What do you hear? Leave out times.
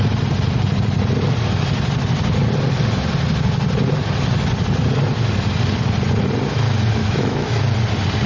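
A motorcycle engine running continuously, its pitch wavering up and down.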